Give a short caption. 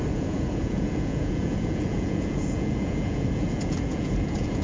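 Airliner cabin noise during descent on approach: a steady low rush of the engines and airflow, with faint steady whining tones above it.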